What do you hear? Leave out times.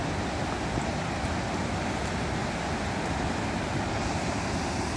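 Whitewater rapids of the Clackamas River rushing steadily close by, a constant full roar of water.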